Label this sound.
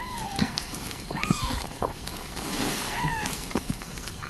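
kitten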